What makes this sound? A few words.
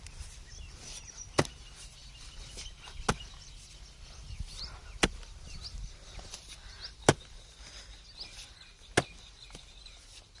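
hoe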